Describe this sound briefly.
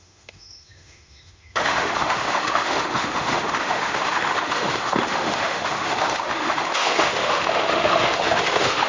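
Water sloshing and splashing in a large aluminium pot as fish steaks are washed by hand.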